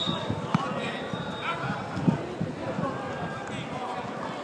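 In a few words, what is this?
whistle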